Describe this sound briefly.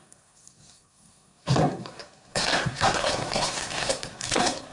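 Trading-card packaging torn open and crinkled by hand.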